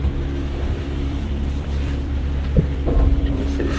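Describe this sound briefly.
Gondola cable car moving through its station, with the station machinery giving a steady low hum and a few knocks from the cabin and its fittings.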